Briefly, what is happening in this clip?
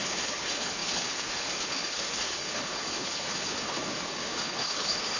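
Kingtech K-180 model jet turbine running on diesel. It makes a high whine over a steady rush of exhaust.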